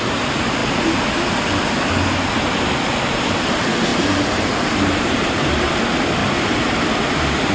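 Waterfall pouring onto rocks and into its plunge pool, heard close up as a steady, loud rushing.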